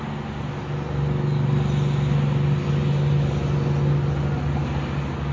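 A steady low engine hum at one even pitch, growing louder about half a second in and easing off slowly near the end.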